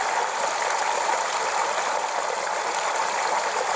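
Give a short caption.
Small stream splashing down a little cascade over stones, a steady, even rush of water.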